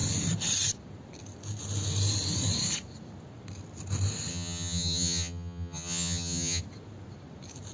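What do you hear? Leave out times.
Grafting knife blade stroked along a Samura 1000-grit water stone.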